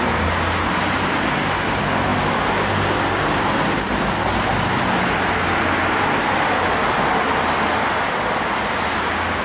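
Steady road traffic noise, a continuous rush of vehicles with a low hum underneath.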